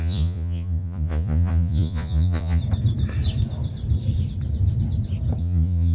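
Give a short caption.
Steady low wind rumble on the microphone, with scattered small clicks and knocks as fishing tackle is handled.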